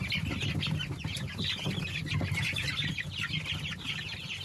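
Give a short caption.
Dozens of young chickens and ducklings peeping and cheeping without pause, many short high calls overlapping.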